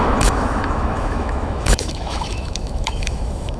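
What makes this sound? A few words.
fishing reel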